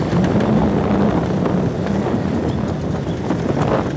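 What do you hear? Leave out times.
Wind rushing and buffeting against the microphone of a moving vehicle, with road and engine noise underneath, swelling in brief gusts now and then.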